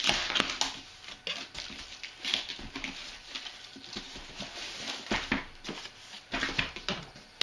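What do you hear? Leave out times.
A cardboard shipping box being handled while its plastic strapping is cut with scissors: a run of snips, knocks and taps, with stretches of cardboard scraping and rustling.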